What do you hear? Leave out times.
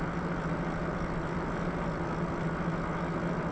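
Steady riding noise from a Lyric Cycles e-bike cruising on pavement: a constant low hum under an even rush of wind and tyre noise.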